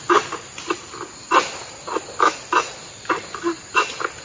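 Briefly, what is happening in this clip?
Insects droning steadily at a high pitch.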